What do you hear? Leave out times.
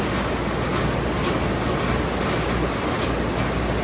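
French fries production line machinery running, with a stainless-steel potato washing machine and its spray nozzles and rollers in operation.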